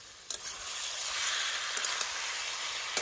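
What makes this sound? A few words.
frying vegetables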